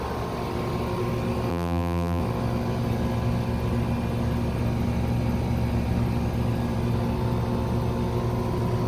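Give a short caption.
2000 Ruud Achiever 3-ton air-conditioner condensing unit running, its Copeland scroll compressor and condenser fan giving a steady hum.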